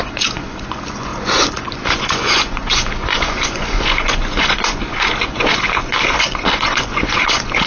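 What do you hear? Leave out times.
Close-miked chewing of a mouthful of battered fried pork with kimchi, with many small, irregular crisp crunches and wet mouth sounds.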